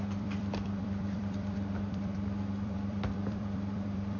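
Steady low electrical hum, with faint clicks and taps of trading cards being handled and sorted; one sharper click about three seconds in.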